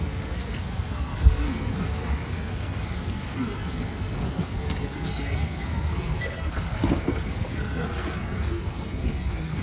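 Small birds chirping outdoors: many short, high chirps that become busier in the second half, over a low steady rumble. A single sharp knock about one and a half seconds in is the loudest sound.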